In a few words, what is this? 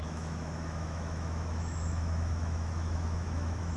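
ambient hum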